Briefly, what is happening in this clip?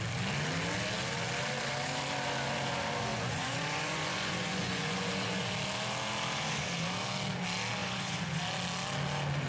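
Several demolition-derby car engines revving up and down at once, overlapping and unbroken, with no let-up.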